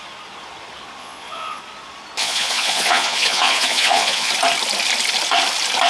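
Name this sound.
machete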